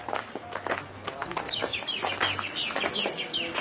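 A run of short, high bird calls, each falling in pitch, repeated several times a second through the second half, over scattered footsteps on dirt and gravel.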